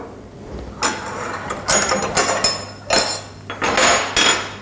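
Metal knives and forks clinking against each other and against china dinner plates, a run of sharp clinks and rattles from about a second in until near the end.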